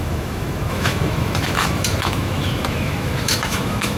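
Metal spoon clinking and scraping against a stainless steel bowl as food is stirred, a series of short, irregular light clinks.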